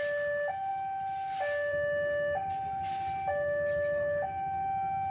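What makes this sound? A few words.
level crossing alarm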